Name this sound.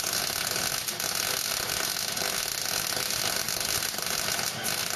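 MIG welder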